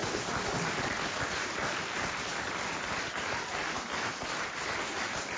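Studio audience applauding, a dense steady patter of many hands clapping that eases off slightly near the end.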